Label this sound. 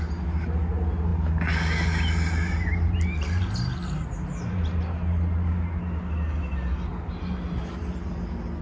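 bird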